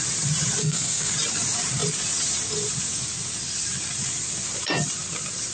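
Steaks sizzling on a grill grate over open flames: a steady hiss. One sharp snap about four and a half seconds in.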